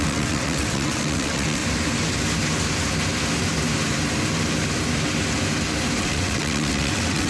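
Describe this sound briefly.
A steady low mechanical drone that does not change, with no breaks or separate knocks.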